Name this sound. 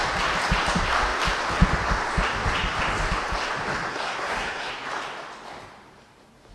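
applause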